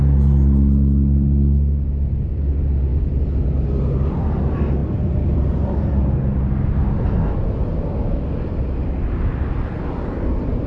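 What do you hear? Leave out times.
Motor vehicle engines and road noise, with wind buffeting the microphone.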